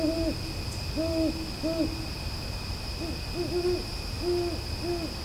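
Burrowing owl hooting: about nine quiet, low, short cooing notes in two bouts, some paired like "coo-cooo".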